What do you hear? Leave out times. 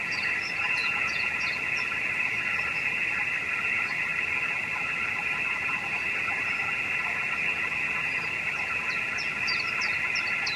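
Receiver audio from an Icom transceiver's speaker listening to the QO-100 satellite's FT8 segment: hiss cut off at the top of the passband, with several faint steady tones from FT8 signals.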